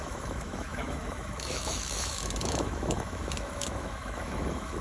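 Boat's outboard motor running steadily, with wind and water wash and a brief hiss about one and a half seconds in.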